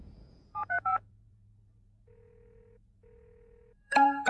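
Push-button telephone being dialed: three quick keypad tones about half a second in, then two faint, steady ringing tones on the line. Near the end a loud run of short, pitched notes breaks in.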